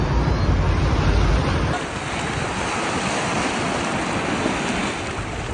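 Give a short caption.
Sea waves washing on the shore, with wind buffeting the microphone.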